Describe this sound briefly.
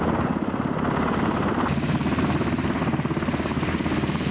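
UH-60 Black Hawk medevac helicopter running on the ground with its rotors turning, a steady rotor and turbine noise.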